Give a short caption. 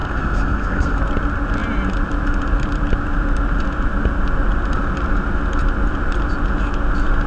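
A car driving, heard from inside: steady road and engine noise.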